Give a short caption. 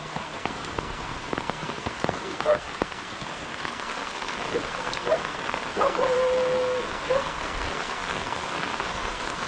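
Heavy rain falling steadily on leaves, grass and the ground.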